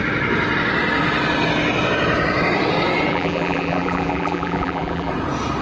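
1/14-scale radio-controlled semi truck driving under load, a steady drivetrain whine that drifts slightly up and down over a constant rumble.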